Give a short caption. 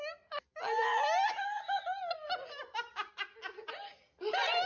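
A woman laughing hard: a long, high-pitched peal that breaks into a run of quick, short laughing pulses.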